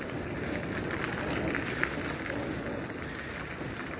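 Steady rushing noise of a fat-tire bicycle being ridden along a gravel path: tyre rumble mixed with wind on the microphone, and a few faint clicks.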